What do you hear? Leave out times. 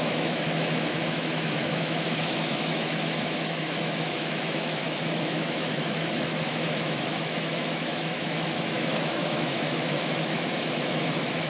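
Steady drone of a tow plane's propeller engine heard from inside a glider cockpit during an aerotow, mixed with constant airflow noise over the canopy.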